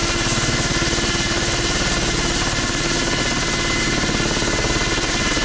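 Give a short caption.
Ultrasport 496 light helicopter running on the ground: engine and turning main rotor, steady throughout.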